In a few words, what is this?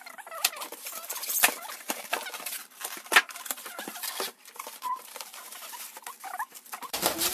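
styrofoam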